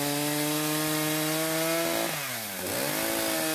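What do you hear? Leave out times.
Echo CS-590 two-stroke chainsaw running at full throttle, cutting through a walnut log.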